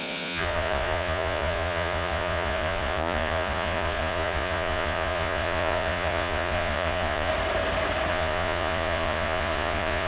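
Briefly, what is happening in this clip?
Vertical band saw running steadily and cutting acacia wood: a constant motor hum with a held whine.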